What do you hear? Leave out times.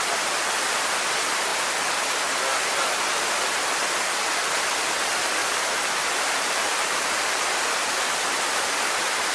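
Large waterfall, water pouring over rock ledges into a pool: a steady, even rush of falling water with no breaks.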